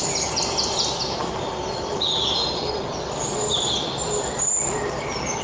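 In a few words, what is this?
bird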